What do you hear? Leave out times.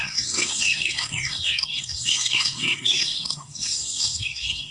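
Small birds chirping busily: a dense, continuous run of quick, high, downward-sweeping chirps from several birds, over a thin steady high tone.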